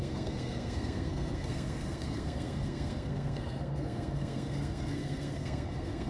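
Boat motor running steadily with a constant low hum.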